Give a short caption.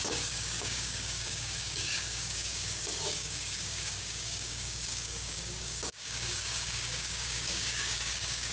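Chicken pieces sizzling in hot oil in a metal wok, stirred with a metal spatula that scrapes and clinks against the pan again and again.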